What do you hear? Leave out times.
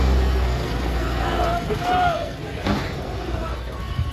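Heavy truck's diesel engine running under load while it pulls a lowboy trailer carrying a crawler crane.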